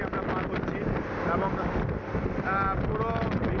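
Steady rush of wind and road noise from a vehicle driving at speed, with a brief voice rising out of it near three seconds in.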